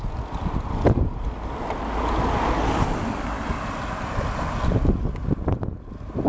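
A Volkswagen van overtaking the bicycle, its road noise swelling to a peak midway and then fading as it pulls ahead. Wind on the microphone rumbles throughout.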